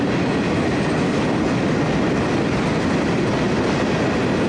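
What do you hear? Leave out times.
Freight train of tank cars and covered hoppers rolling past close by: a loud, steady rumble of steel wheels on the rails, with the clickety-clack of the wheel trucks.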